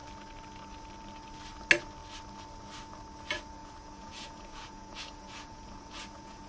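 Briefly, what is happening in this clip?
A roti being handled on a hot, dry pan.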